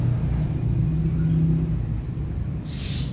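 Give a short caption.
Long-haired white cat growling in a low, continuous rumble that swells and fades, the threat sound of a cat bristling for a fight. Faint bird chirps sound in the background.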